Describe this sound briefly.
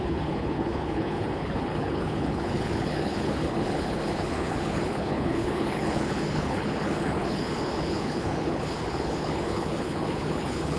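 Jet airliner engines running steadily with a constant hum as a twin-engine widebody taxis.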